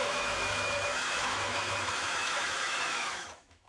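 Electric juicer motor running steadily with a high whine, then switching off about three and a half seconds in and falling away quickly.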